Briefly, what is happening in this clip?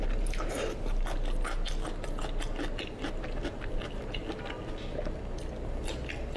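Close-miked mouth sounds of a person biting and chewing peeled shrimp coated in chili sauce: a steady run of wet clicks and smacks.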